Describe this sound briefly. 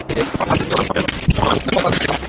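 Small socket ratchet clicking in short, irregular spurts as it turns a bolt on a Honda CBR150R's rear brake master cylinder, with light metal tool handling.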